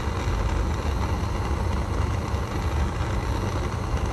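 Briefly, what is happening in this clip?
Handheld butane torch burning with a steady rushing hiss as its flame heats a small metal piece to flow solder into the joints.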